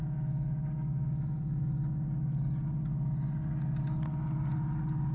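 Distant diesel locomotive engines running: a steady low drone with several steady tones humming above it.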